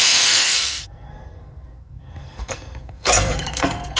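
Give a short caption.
Plasma cutter cutting steel plate.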